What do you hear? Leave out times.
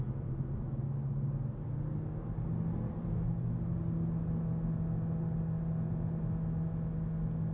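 VW Golf 7 1.5 TSI Evo's turbocharged four-cylinder petrol engine pulling under way, heard from inside the cabin over steady tyre and road rumble.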